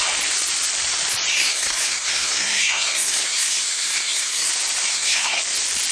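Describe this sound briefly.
A slotted skimmer clicks and scrapes against a cast-iron kazan with a little oil sizzling.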